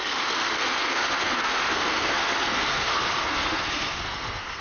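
Steady rush of running water, like a stream or a spilling water feature, fading in over the first second.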